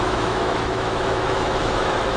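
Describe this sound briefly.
Ural Retro sidecar motorcycle's air-cooled boxer-twin engine running at road speed, with steady wind and tyre noise.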